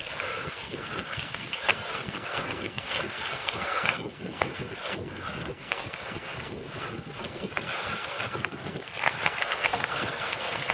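Recumbent quad's tyres rolling over a loose gravel road, a steady crackling crunch, with wind buffeting the microphone.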